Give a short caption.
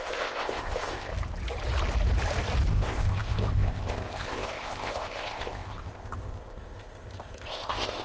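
Shallow water sloshing and splashing around the legs of a wading angler playing a fish, with a low wind rumble on the microphone.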